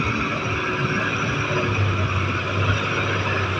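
Heavy diesel engines of a tracked excavator and a loaded dump truck running steadily, as a low drone that firms up about halfway through.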